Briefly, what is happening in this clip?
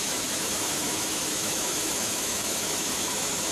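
Steady hiss of escaping steam from the standing class 52 2-10-0 steam locomotive 52 8195-1, with a few faint clicks now and then.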